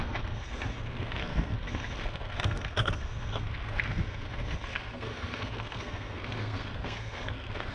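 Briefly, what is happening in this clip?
Wind buffeting a GoPro action camera's microphone during a mountain-bike ride, a steady rushing noise heaviest in the low end. Frequent small clicks and rattles from the bike run through it.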